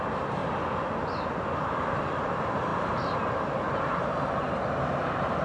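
Approaching freight train's lead GE diesel locomotives, an NS AC44C6M and a BNSF ES44C4, running with a steady rushing engine noise that holds at an even level.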